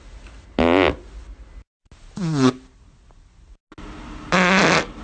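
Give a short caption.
Three separate farts, each short and loud.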